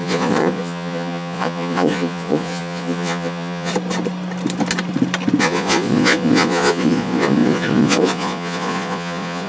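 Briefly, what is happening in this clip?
Scattered knocks, taps and clicks of wooden kitchen base cabinets being set by hand, with a level laid on the tops and clamps fitted to the face frames, over a steady low hum.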